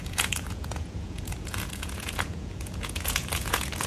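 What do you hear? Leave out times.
Clear plastic bag crinkling and crackling as fingers pick and pull at it to tear it open, in irregular crackles with a few sharper ones.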